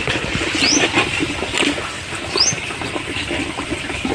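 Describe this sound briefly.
Short, high, rising chirps of small birds repeat over outdoor ambience, with a few sharp clicks and knocks.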